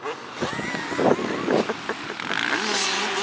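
Distant dirt bike engines on a motocross track, their note rising and falling and then holding steadier near the end, with a few knocks from the camera being handled in the first half.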